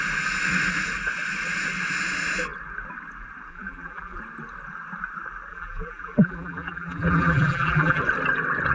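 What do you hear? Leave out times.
Scuba diver breathing through a regulator underwater.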